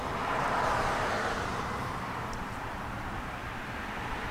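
Steady outdoor background noise: a low rumble with a hiss that fades over the first couple of seconds, with no distinct tool clicks.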